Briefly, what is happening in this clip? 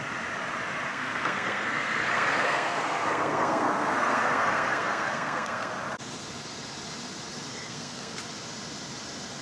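Steady outdoor traffic noise.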